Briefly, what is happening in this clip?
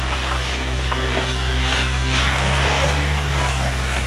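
2020 Toyota RAV4 TRD Off-Road's 2.5-litre four-cylinder engine running steadily and growing slightly louder as the SUV pulls up a steep gravel climb and passes close by, with tyres crunching over loose stones.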